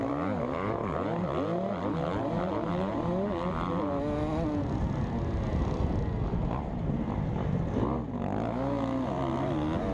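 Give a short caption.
KTM 250 SX two-stroke motocross engine revving hard, heard from a camera mounted on the bike. Its pitch climbs and falls again and again as the throttle is worked through the track.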